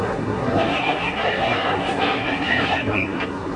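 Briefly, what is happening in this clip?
Passengers talking inside a funicular railway car, over the steady low rumble of the car running up its track.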